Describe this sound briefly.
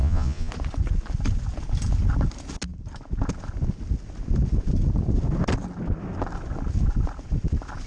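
Mountain bike clattering and rattling over a rough, stony dirt trail at speed, with tyres crunching on dirt and stones in a dense run of irregular knocks. Wind buffets the microphone, giving a low rumble underneath.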